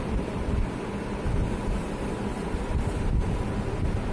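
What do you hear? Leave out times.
Steady rushing background noise with an uneven low rumble underneath, and no speech.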